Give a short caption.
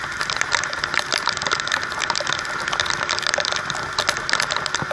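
Heavy rain hitting a motorcycle-mounted camera: a dense, steady crackle of drops on the housing, over the hiss of water spray on a wet road.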